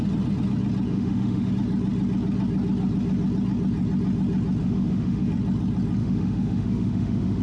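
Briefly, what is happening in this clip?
5.3-litre LS V8 engine idling steadily on one of its first runs, with a port at the back of its intake manifold left open.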